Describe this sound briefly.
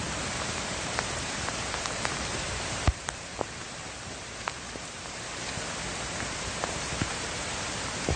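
Steady rain falling on garden foliage and ground, an even hiss with many scattered sharp ticks of individual drops landing close by.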